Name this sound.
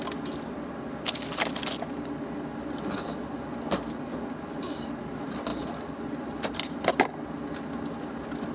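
handling noise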